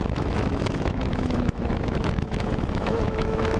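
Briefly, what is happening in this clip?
Yamaha R6 sport bike's inline-four engine at track speed, largely buried under heavy wind rush on the microphone.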